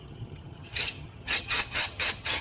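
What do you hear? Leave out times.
Sharp metal clanks from fitting chain-link gate hinge hardware.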